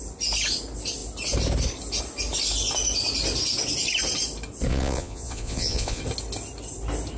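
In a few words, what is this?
budgerigar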